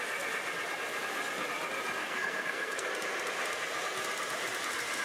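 O gauge model trains running on a three-rail layout: a steady, even rolling noise of wheels and motors on the track.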